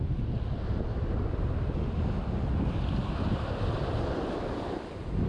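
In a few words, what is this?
ocean waves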